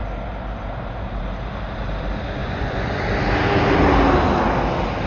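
A road vehicle passing by over a steady low rumble, its noise swelling to a peak about four seconds in and then fading.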